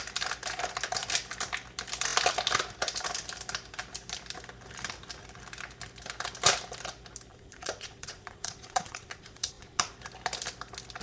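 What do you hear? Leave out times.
Rapid, irregular clicking and rustling of things being handled close to the microphone.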